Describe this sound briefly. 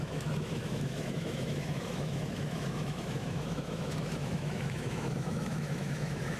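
Engine-driven water pump running steadily, a constant low drone as it pumps down a fish pond.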